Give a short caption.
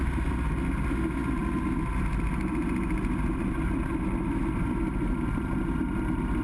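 Motorcycle engine running steadily at road speed, heard from a camera mounted on the bike, under a constant rush of wind and road noise.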